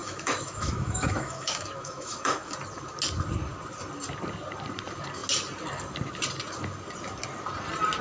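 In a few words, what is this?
ladle and pot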